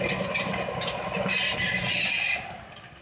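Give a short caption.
Caterpillar D10 crawler bulldozer's diesel engine running hard, with its steel tracks clanking and giving short high squeaks as it drives over rock.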